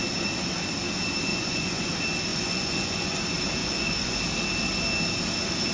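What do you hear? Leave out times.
Steady jet-aircraft whine over a low rumble on an airport apron: several constant high tones that do not change in pitch.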